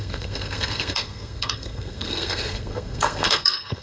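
A metal spoon clinking against a ceramic bowl while someone eats: a few scattered sharp clicks, a short hiss about halfway through, and a louder cluster of sounds near the end.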